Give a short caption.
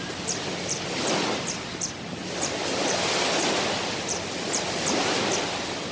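Small waves breaking and washing up onto a sandy shore.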